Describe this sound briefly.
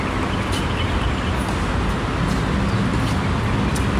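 Tennis ball being hit and bouncing on an outdoor hard court: a scatter of sharp pops.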